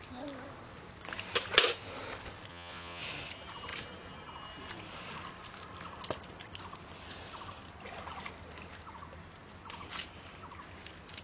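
Water sloshing and dripping as a cast net is hauled out of a shallow muddy pond onto the bank, with scattered small splashes and clicks. A single sharp, loud thump about one and a half seconds in.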